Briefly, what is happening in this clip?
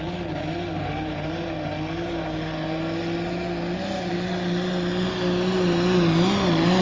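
Diesel engine of a light super stock pulling tractor running flat out under load while pulling a weight-transfer sled.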